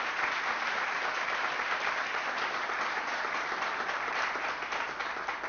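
Audience applauding: a steady wash of many hands clapping that dies down near the end.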